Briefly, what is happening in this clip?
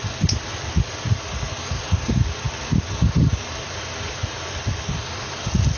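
Hands handling plastic toys over a plastic toy bathtub.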